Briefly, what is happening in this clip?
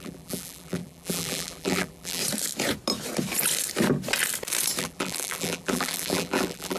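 Thick yellow slime being pressed, stretched and squeezed by hand, giving a dense sticky crackling.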